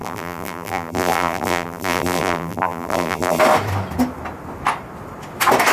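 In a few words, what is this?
metal tubing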